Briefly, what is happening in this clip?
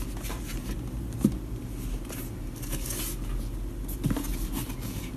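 Hands handling a corrugated cardboard mailer box: the box scrapes and taps on a wooden table and its cardboard flaps are folded open, with scattered sharp clicks over a low steady hum.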